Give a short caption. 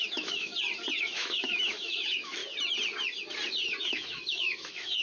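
A flock of chickens clucking, with a constant rapid high-pitched chirping over the clucking.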